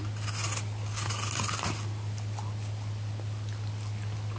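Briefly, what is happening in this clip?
Border Terrier biting and chewing a whole raw apple: irregular bursts of crunching between smaller chewing clicks.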